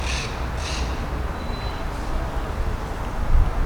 Soundscapes > Urban
20250312 JardinsMontbau Traffic Annoying
Montbau, Traffic, Annoying